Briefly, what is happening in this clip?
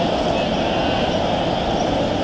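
Steady hubbub of a vast crowd of pilgrims circling the Kaaba, countless voices and movements blended into one dense murmur with no single voice standing out.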